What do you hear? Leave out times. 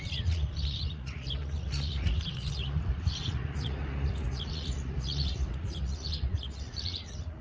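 Songbirds chirping.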